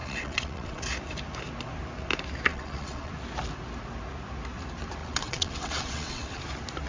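Paper pages of a hardcover picture book being turned by hand: faint rustling and scattered soft clicks over a low steady hum.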